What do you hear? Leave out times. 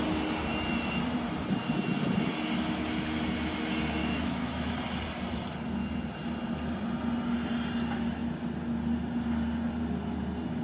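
Diesel engines of crawler excavators, a Hyundai Robex 210LC among them, running steadily as they dig and load rock.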